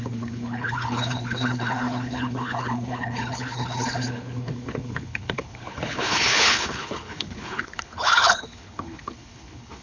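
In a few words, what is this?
boat motor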